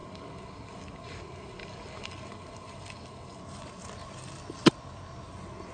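Pebbles in loose gravel shifting and clicking faintly as a hand picks a small stone out of them, with one sharp click about four and a half seconds in. A faint steady hum runs underneath.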